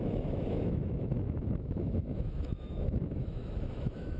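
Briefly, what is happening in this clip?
Airflow rushing over the camera microphone of a paraglider in flight, a loud steady low rumble. Faint short beeps, typical of a flight variometer, sound now and then at changing pitches.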